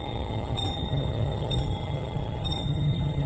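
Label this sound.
level crossing bell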